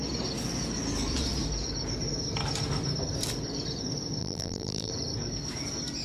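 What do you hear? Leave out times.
A cricket trilling steadily in one high, unbroken tone over low, even room rumble, with a few faint clicks.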